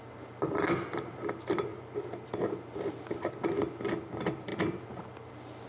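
Divesoft professional flow limiter, a small chrome metal fitting, being handled and fitted to the neck of a small gas tank: a run of light, irregular metallic clicks and clinks, about two a second, starting about half a second in and stopping shortly before the end.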